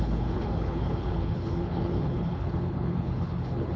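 Bus engine running steadily with road noise, heard from inside the bus; a deep rumble eases about one and a half seconds in.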